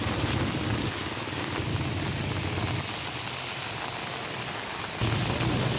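Heavy rain falling steadily, an even hiss, over a low rumble that grows louder about five seconds in.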